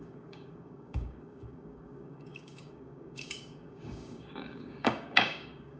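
Metal ice cream scoop working peanut butter out of its jar: a dull knock about half a second in, scattered scraping, then two sharp clicks near the end as the scoop is emptied into the bowl.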